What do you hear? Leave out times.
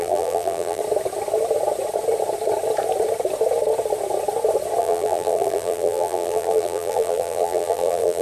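Muffled underwater noise picked up by a camera submerged in a pond: a steady, rapidly fluttering sound with a few faint clicks.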